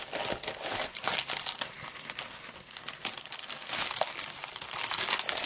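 Clear plastic cover film on a rolled diamond painting canvas crinkling as the canvas is handled and unrolled. It makes a run of small crackles that thins out around the middle and picks up again.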